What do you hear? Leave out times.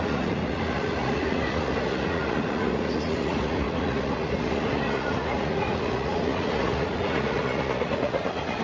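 A freight train of empty flatcars rolling past at speed.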